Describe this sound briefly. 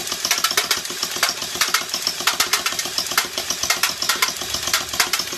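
Electric 74U mini-AK gel blaster firing a long burst on full auto. Its motor and gearbox whir without a break, with a rapid stream of sharp clicks as the gel balls are shot.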